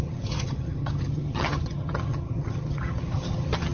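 Footsteps crunching on dry dirt and leaves, a handful of separate crunches, over a low steady rumble.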